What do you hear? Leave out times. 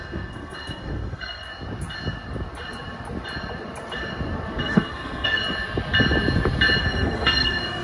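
Amtrak ACS-64 electric locomotive approaching and passing through a station.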